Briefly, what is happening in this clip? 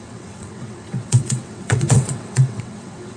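Computer keyboard being typed on in short clusters of a few keystrokes.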